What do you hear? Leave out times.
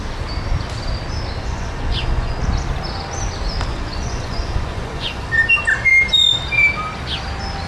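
Small songbirds singing and chirping: scattered high chirps.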